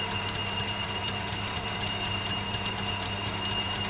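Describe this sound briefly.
Pillar drill (drill press) running steadily as its twist bit feeds into a flat metal bar held in a vise: a constant motor hum with a steady high whine.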